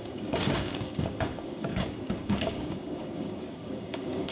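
Handling noise from a portable band saw being moved and set on its metal table stand: scattered clunks, knocks and rattles, with a sharper knock near the end. The saw is not running.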